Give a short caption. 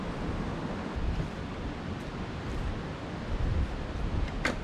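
Steady outdoor rushing noise with no clear pattern.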